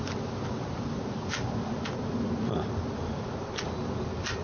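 A few sharp, separate clicks from a Tokyo Marui M&P9 gas blowback airsoft pistol being handled as its slide is tried with the manual safety engaged; the slide won't rack.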